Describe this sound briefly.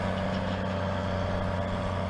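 New Holland T7040 tractor's six-cylinder diesel running hard under load, towing a forage wagon that is picking up grass.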